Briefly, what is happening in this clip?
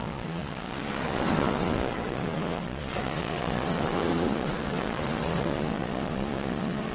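Small waves breaking and washing up a sandy shore, with wind buffeting the microphone.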